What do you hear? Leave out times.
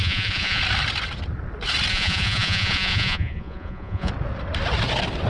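Hand ice auger boring into lake ice, its blades scraping and grinding in three long bursts as it is turned. Wind rumbles on the microphone throughout.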